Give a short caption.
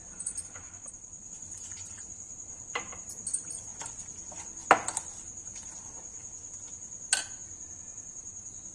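A steel spoon stirring a thick flour-and-yoghurt batter in a glass bowl, with soft scraping and occasional sharp clinks of the spoon against the glass.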